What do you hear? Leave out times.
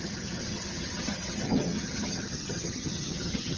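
Kitchen-sink pull-out sprayer running steadily, spraying water through a child's hair and into the sink.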